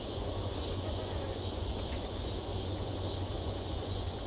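Outdoor ambience: a steady high-pitched insect chorus over a low rumble, with a single faint click about two seconds in.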